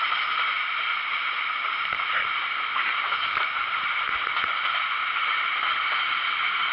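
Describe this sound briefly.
A passenger train running along the track, heard from beside the coach: a steady rushing, rolling noise with occasional short clicks.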